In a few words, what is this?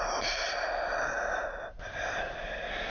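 crunching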